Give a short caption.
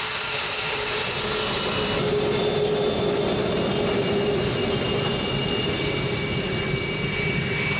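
The twin Pratt & Whitney F119 turbofan engines of an F-22 Raptor running with a steady high whine over a loud rush.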